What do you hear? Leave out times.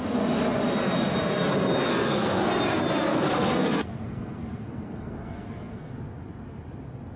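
Twin General Electric CF34-8E turbofans of an Embraer E175 at takeoff power during climb-out, passing close overhead. The jet noise builds, with a steady high whine.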